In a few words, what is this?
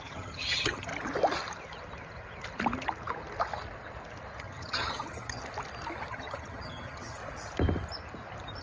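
kayak paddle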